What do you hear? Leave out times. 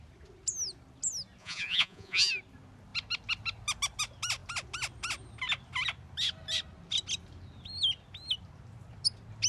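Asian glossy starling singing: a fast, varied run of sharp whistles, chirps and clicks with short pauses between phrases.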